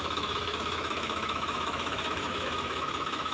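Swaraj 855 FE tractor's three-cylinder diesel engine running steadily with an even diesel clatter.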